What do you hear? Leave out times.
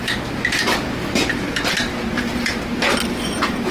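Light metallic clicks and clinks of a ratchet wrench and steel parts being handled at a bench vise. They come irregularly, about a dozen short, sharp ones, a few in quick pairs.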